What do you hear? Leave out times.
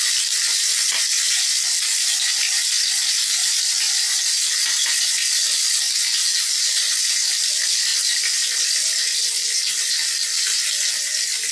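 Whole fish deep-frying in hot oil in a wok.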